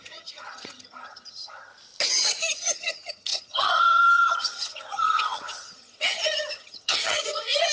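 Boys' voices shouting and yelling in unclear, wordless bursts, with one long held yell about three and a half seconds in and high squeals near the end.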